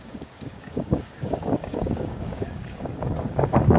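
Wind buffeting the microphone of a handheld phone outdoors: irregular low rumbling gusts, heaviest near the end.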